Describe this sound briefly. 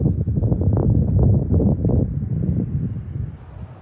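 Wind buffeting the microphone in uneven gusts.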